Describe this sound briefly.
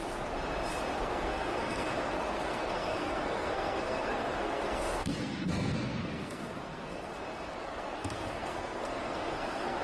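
Aikido partner thrown and landing in breakfalls on a gym mat.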